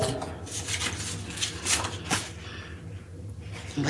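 Light handling noises of art materials on a work table: a sharp knock at the very start, then a few soft rustles and clicks as a stencil and a sheet of printing paper are moved over the gel plate, over a steady low hum.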